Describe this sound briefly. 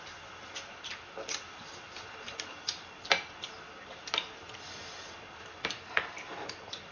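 Chopsticks clicking and tapping against a hotpot and bowls while noodles are served and eaten: a scatter of short, sharp clicks.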